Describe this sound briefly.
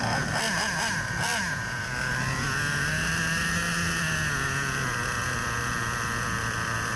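Small two-stroke nitro glow engine of an RC monster truck, still being broken in, running at a high idle with a steady high whine that rises and falls a little.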